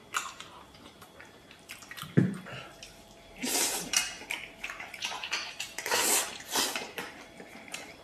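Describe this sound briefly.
Close-up eating sounds: chewing and slurping of pork and food pushed from a steel bowl into the mouth with chopsticks.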